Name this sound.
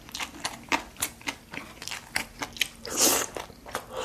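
chewing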